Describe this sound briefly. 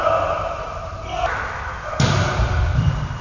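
Volleyball match sounds in a sports hall.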